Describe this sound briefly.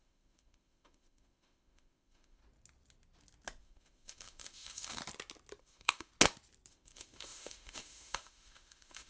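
Plastic wrapping crinkling and tearing as board game map tiles are unpacked, with sharp clicks and taps.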